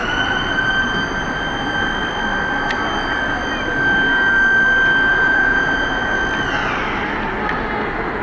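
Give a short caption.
A small electric motor whining.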